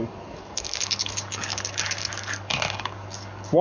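A handful of six-sided dice rattling in a hand and then tumbling onto the gaming board: a quick run of clicks and clatters lasting about two seconds, starting about a second in.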